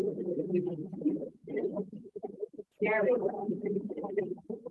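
Food processor running in short pulses, churning a sticky date-and-cacao dough that is being worked until it forms a ball. It runs steadily for under two seconds, then in several short spurts, with a brief voice a little past halfway.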